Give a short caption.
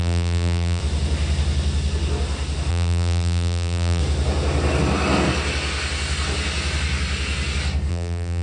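Industrial vacuum hose sucking up spent blast sand, a rushing hiss of air and grit over the steady, fast-pulsing drone of the vacuum machine.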